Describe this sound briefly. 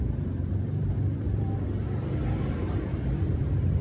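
Steady low rumble of road traffic, with a vehicle engine running close by.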